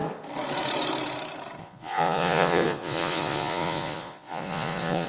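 Tiger roaring: three long, rough roars one after another.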